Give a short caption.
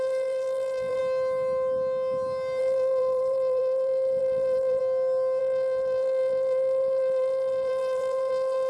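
ASC T-128 rotating electromechanical outdoor warning siren sounding its steady Alert signal.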